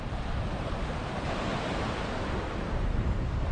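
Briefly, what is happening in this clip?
Small waves washing onto a sandy shore.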